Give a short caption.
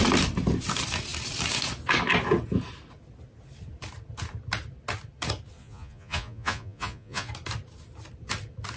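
A tarot deck riffle-shuffled.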